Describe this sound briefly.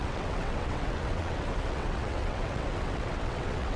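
Waterfall rushing steadily, an even, unbroken noise of falling water, heaviest in the deep low end.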